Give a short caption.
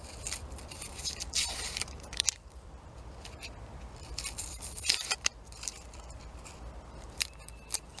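Close-up crackling, tearing and rustling of a raw onion's dry papery skin as it is handled and peeled, in many short sharp bursts.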